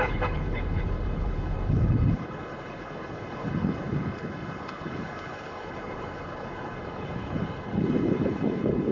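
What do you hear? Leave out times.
A steady low rumble that grows louder.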